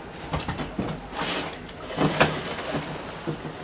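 Cardboard shipping box being handled and tipped up: a few short scrapes and rustles of cardboard, with a few light knocks.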